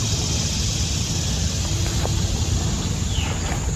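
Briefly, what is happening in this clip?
Steady high-pitched drone of a summer insect chorus over a low rumble.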